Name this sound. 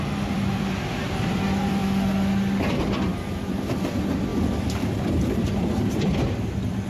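refuse truck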